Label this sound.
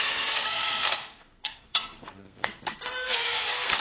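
power tool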